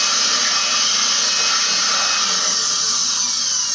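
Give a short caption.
Electric air blower running steadily with a loud rush of air through a hose nozzle, blowing dust out of an air conditioner's control box.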